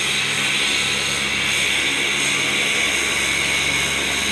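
Twin-engine turboprop airliner coming in to land, its engines giving a loud, steady high whine over a low drone.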